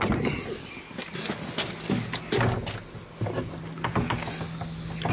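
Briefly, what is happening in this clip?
Wooden garden gate rattling and knocking as it is worked open from over the top: a long run of sharp clicks and knocks, with a steady low hum underneath. The gate is hard work to open.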